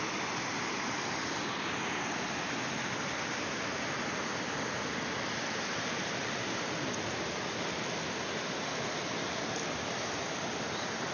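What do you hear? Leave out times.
Shallow, rocky river running fast over stones: a steady rush of water.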